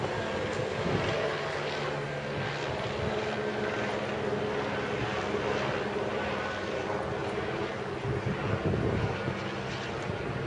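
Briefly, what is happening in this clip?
Aircraft passing overhead.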